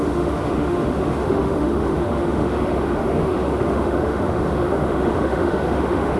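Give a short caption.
Ship engines running with a steady low rumble, as a tugboat pushes against the hull of a large sailing ship during unberthing.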